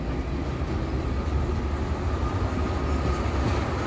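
Freight train tank cars rolling past close by: a steady, loud rumble of steel wheels on rail. A faint high tone comes in about halfway through.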